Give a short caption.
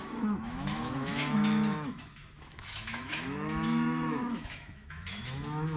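Cattle mooing: about five long calls that rise and fall in pitch, some overlapping.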